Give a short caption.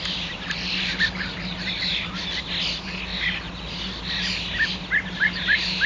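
A group of European bee-eaters calling: many short calls, repeated and overlapping.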